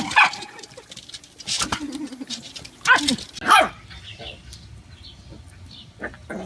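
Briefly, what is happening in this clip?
Corgi barking in short, sharp pairs.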